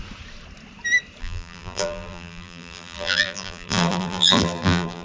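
Metal clanks and knocks from handling a small propane camp oven, with one short squeak about half a second in. The loudest clanks, with a brief metallic ring, come about three and a half to four and a half seconds in.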